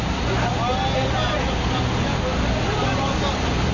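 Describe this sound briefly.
Passenger launch MV Green Line-2 under way: its engines drone steadily beneath the loud rush of the propeller wake churning white behind the stern. Voices can be heard under the noise.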